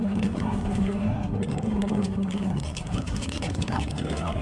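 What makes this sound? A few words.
car engine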